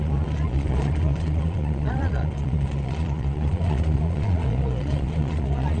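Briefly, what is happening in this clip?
Steady low rumble of a moving road vehicle's engine and tyres, heard from inside the vehicle.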